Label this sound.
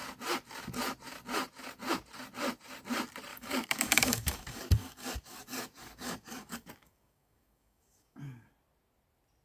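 hand saw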